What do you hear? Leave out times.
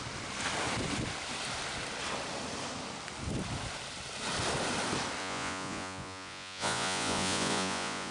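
Wind buffeting the microphone in gusts.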